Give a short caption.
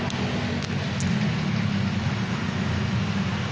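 Steady low rumble of road traffic.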